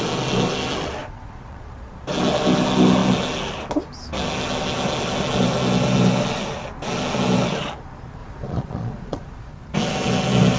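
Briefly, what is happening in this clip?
Bosch IXO cordless screwdriver with its cutter attachment running as it cuts cotton fabric.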